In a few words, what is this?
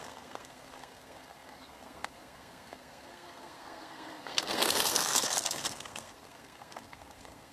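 bicycle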